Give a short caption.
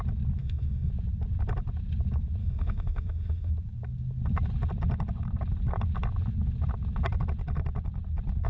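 Inside a car's cabin on a rough dirt road: a steady low rumble of engine and tyres, with frequent knocks and rattles as the car jolts over the bumps.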